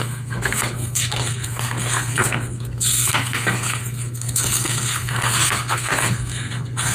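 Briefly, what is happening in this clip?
Paper rustling as the pages of a thick Hobonichi Cousin memory planner are handled and turned: irregular soft scratches, flicks and crinkles.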